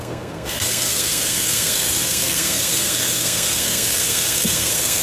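Cabbage sizzling in a pan on the stove: a steady hiss that starts suddenly about half a second in.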